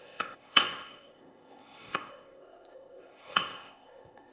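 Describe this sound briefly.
Chef's knife slicing a peeled raw potato into thin rounds on a wooden cutting board.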